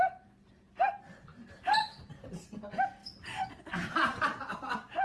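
A puppy giving short, high yips, four of them about a second apart, during rough play. Near the end they give way to a busier run of yelping mixed with human laughter.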